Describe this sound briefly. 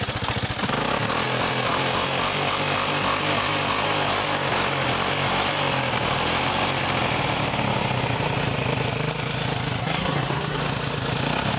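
Honda four-wheeler (ATV) engine running as it drives through an icy, muddy puddle.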